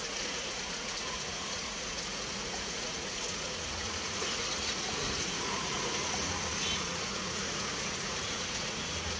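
Steady hiss of rain falling on a waterlogged street, with a low hum of vehicle engines from the road.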